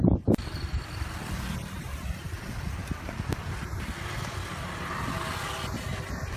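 Steady noise of road traffic passing close by, swelling about four and a half to five and a half seconds in, with a couple of faint clicks as concrete pavers are set down.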